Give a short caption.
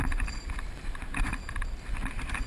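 Kayak paddling: a few irregular splashes and knocks of the paddle in the water and against the hull.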